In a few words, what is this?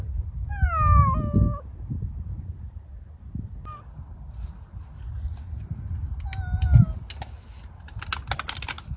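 cat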